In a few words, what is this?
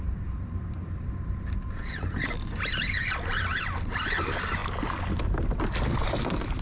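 fish splashing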